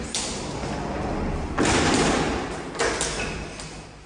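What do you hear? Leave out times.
Footsteps and a door being shut in an empty tiled room: five or so knocks and thuds that echo.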